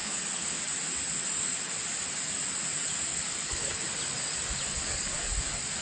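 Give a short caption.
Steady high-pitched drone of insects over rural outdoor ambience.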